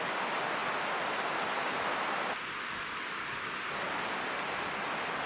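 Steady rush of fast water pouring through a reservoir overflow, an even hiss with no distinct events. It dips slightly about two and a half seconds in.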